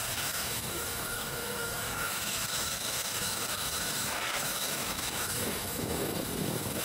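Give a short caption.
Small electric drive motors of an automated model coal loader running with a steady high whine, with a few sharp clicks from its mechanism.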